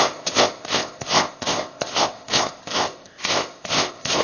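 A large coarse rasp is stroked back and forth over a black foam knee-roll block, shaving it to shape and taking the ridges off. It goes as a steady run of short scraping strokes, about two and a half a second.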